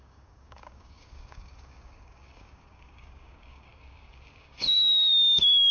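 Whistling 'mouse' firecracker going off: a loud, high whistle that drops slightly in pitch for about a second and a half, with a brief break midway, ended by a sharp crack near the end.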